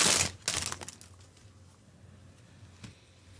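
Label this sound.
card pack wrapper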